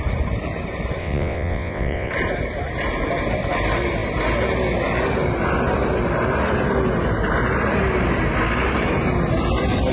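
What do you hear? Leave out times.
A truck driving past.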